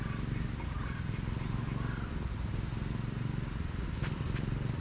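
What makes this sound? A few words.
tennis ball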